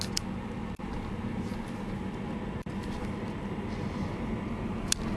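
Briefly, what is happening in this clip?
Car cabin noise on the move: a steady low engine and road rumble.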